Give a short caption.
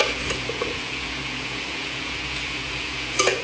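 Metal serving ladle clinking against a brass plate and a steel bowl as curry is served onto rice.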